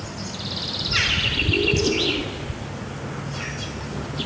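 Birds calling: a quick high trill and a string of chirps about a second in, with a lower call twice, once near the middle and once near the end, over a faint steady hum.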